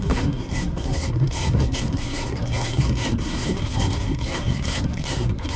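A fishing reel being cranked hard to gain line on a hooked bluefin tuna, in quick repeated strokes about three a second, over a steady low rumble.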